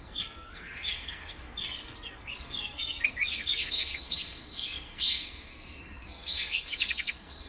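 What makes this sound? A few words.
songbird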